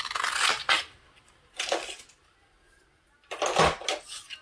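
An adhesive sheet being cut off and handled: short scraping and rustling noises, then a louder knock about three and a half seconds in.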